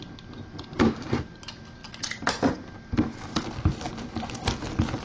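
Shrink-wrap being cut and peeled off a cardboard collectible box: a run of crinkles and sharp clicks, the loudest about half a second in.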